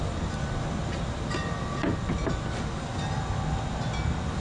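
A few light metallic clinks and taps, the loudest about two seconds in, some ringing briefly, from small metal parts and hand tools being handled. Under them a steady low hum.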